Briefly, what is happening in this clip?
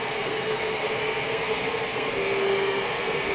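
Running sound of a Tokyo Metro 10000 series train with a Mitsubishi IGBT VVVF inverter, heard from inside the car in the subway tunnel.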